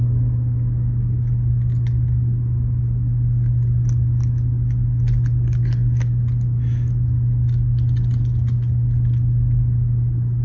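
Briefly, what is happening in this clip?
Freight train passing, heard through a closed window: a steady low rumble with scattered light clicks and rattles over it.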